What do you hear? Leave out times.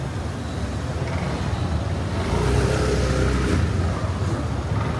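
Street traffic: a steady rumble of vehicles on the road.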